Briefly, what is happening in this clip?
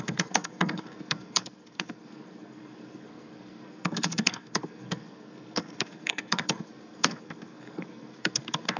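Computer keyboard typing in quick runs of keystrokes.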